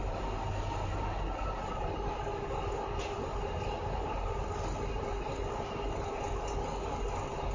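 An ASD tug's twin stern diesel engines running steadily and driving the tug slowly ahead, heard inside the wheelhouse as a deep drone with a faint steady whine above it. A small click about three seconds in.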